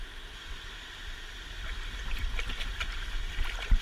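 Water trickling and splashing at the river's edge, with the splashes getting busier about halfway through, over a steady low rumble. There is a sharp thump near the end.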